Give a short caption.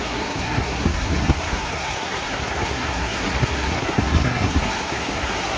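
Small waterfalls spilling over limestone ledges into the river, a steady rushing hiss, with wind buffeting the microphone.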